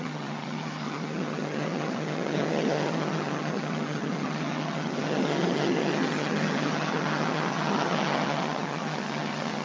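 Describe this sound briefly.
Ocean surf washing against the rocks at the foot of a sea cliff, heard from above with wind on the microphone.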